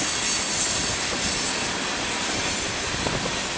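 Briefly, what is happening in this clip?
Freight cars of a manifest train rolling past on a sharp curve, with a steady rumble of wheels on rail and a high wheel squeal.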